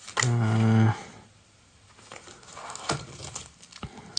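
Plastic binder pages of trading cards being turned and handled: crinkling with a few sharp clicks. About half a second in, a short hummed sound from a voice.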